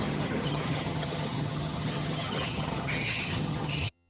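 Steady high-pitched drone of insects such as crickets or cicadas in the grass over faint outdoor background. It cuts out abruptly for a moment about three and a half seconds in, then louder rustling follows.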